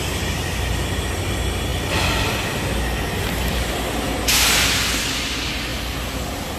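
Steady low machinery hum with bursts of compressed-air hiss from a pneumatic vacuum glass lifter: a short hiss about one and a half seconds in, then a sudden, louder blast of air about four and a half seconds in that fades over a second or so.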